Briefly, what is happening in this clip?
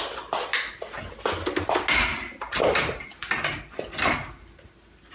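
A young goat pushes and paws at a metal pet gate, rattling it with a quick run of sharp knocks and clatters.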